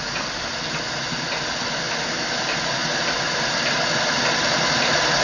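Scratch-built horizontal Hero engine (aeolipile) spinning freely under steam, a steady hiss of steam escaping from its rotor jets, slowly growing a little louder.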